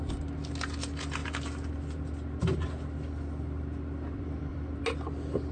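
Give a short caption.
Small handling sounds on a workbench over a steady low hum: masking tape being peeled off a bass guitar's frets, scattered clinks and knocks of small items being set down.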